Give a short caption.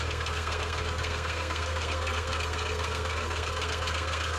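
Tracked skid steer's engine running steadily while the hydraulic sickle bar mower's cutter bar runs unloaded, its knives clattering rapidly.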